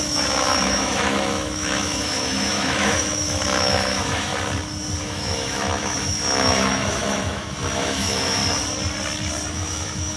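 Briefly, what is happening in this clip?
Radio-controlled model helicopter flying overhead. Its rotor and motor sound is steady with a high whine, swelling and fading as it passes back and forth.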